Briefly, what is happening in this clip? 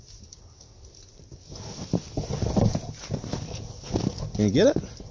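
Scattered knocks and crunches as a child handles a plastic toy dump truck in the snow.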